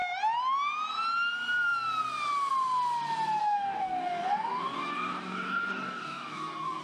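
Ambulance siren sounding a slow wail, its pitch gliding up and then down about every four seconds, over the low running of the ambulance as it drives past.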